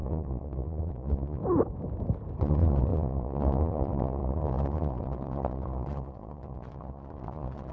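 Hurricane-force wind buffeting the microphone in a dense, gusting rumble, with many sharp ticks of rain and spray striking. A brief whistle rises and falls about a second in.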